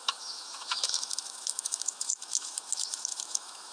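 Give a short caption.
Small bird feeding at a window seed feeder: irregular quick clicks and taps of beak and feet on the feeder and seed, coming in flurries with short pauses.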